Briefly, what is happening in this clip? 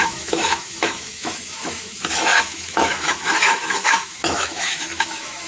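A stainless slotted spoon stirs and scrapes scrambled egg masala around a non-stick kadai, with irregular scrapes and taps against the pan. Under them the egg fries with a light sizzle.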